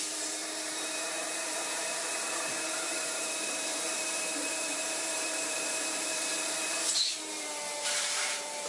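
AquaVac wet-and-dry vacuum cleaner running steadily, sucking out a blocked washing machine's drain hose. About seven seconds in its note dips briefly and then settles a little higher.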